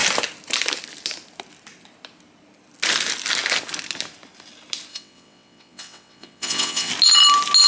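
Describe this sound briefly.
A plastic zip bag crinkling in irregular bursts as it is handled.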